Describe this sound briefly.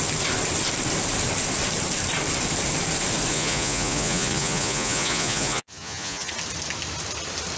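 Heavy rain mixed with hail pouring down steadily, with scattered sharp taps of hailstones striking.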